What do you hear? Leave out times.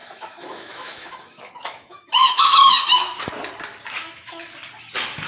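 Roosters crowing and chickens clucking in small pens.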